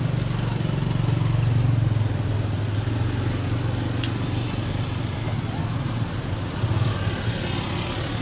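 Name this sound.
vehicle engine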